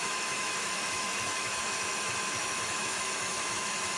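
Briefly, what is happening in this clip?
Kenwood stand mixer motor running steadily as its whisk beats egg whites into meringue: an even whir with a constant whine.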